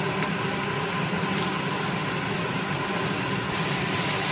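Prawns, pumpkin and potato pieces sizzling in oil in a kadai, over a steady low hum. Near the end a spatula starts stirring and the sizzle gets louder.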